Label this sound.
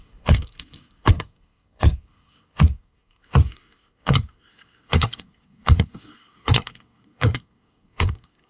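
hammer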